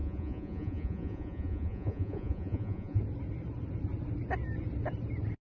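Car cabin noise while driving: a steady low rumble of road and engine noise, heard from inside the car. A couple of faint short sounds come near the end.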